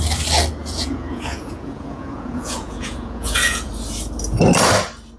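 Short scrapes and light knocks of hands handling a washing machine's metal inner drum back plate and spider, with a louder scrape lasting about half a second near the end.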